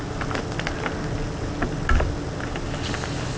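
Handling noise from opening a sealed card tin: scattered light clicks and taps, with one sharp knock a little over one and a half seconds in.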